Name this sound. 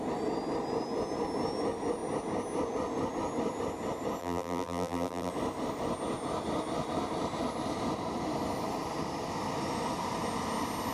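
jet engine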